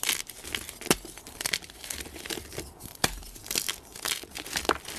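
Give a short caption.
Blocks of plain gym chalk crushed and crumbled by bare hands into loose powder: a dense, continuous run of dry crunches and crackles.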